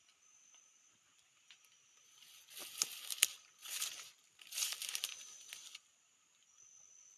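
Leaves and twigs rustling and crackling in three bursts in the middle, with sharp snaps among them, as someone pushes through dense undergrowth.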